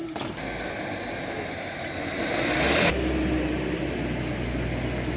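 Road vehicle noise: a rushing sound that swells over about three seconds and then cuts off abruptly. It gives way to a steady low engine rumble.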